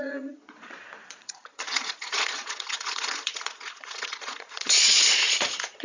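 Plastic snack-chip bag crinkling as it is handled, in scattered crackles with a louder crinkle about four and a half seconds in. A short high-pitched voiced sound follows near the end.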